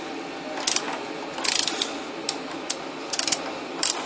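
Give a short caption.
8 mm ratchet socket wrench clicking as it backs off a nut on an electric water heater's element flange.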